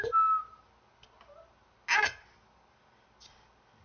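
A short whistle that rises and then holds briefly, then about two seconds in a single loud, harsh bird call.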